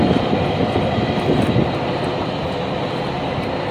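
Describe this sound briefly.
Low rumble of an approaching CSX freight train's diesel locomotives.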